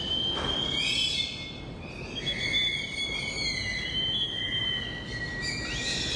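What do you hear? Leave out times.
A chorus of birds calling over one another: warbling trills, whistles and quick falling chirps.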